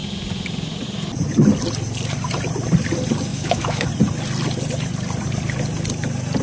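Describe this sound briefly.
A small outrigger canoe being paddled: the paddle dips and water trickles around the hull. Scattered knocks and clicks sound throughout.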